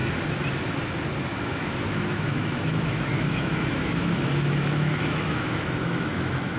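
Steady low drone of a distant engine, swelling slightly about four and a half seconds in.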